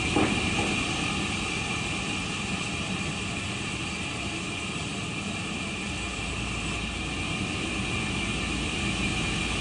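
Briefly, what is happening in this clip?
Large sawmill band saw running steadily as eucalyptus planks are fed through and ripped, giving a continuous loud hiss with a high-pitched edge.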